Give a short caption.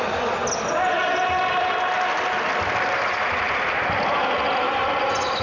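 A basketball bouncing on a wooden court during a free-throw routine, with indistinct voices throughout.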